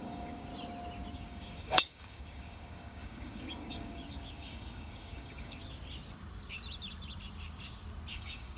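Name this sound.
golf club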